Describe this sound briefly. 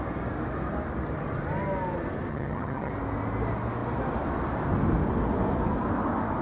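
Steady city street noise: traffic and people's voices in the background.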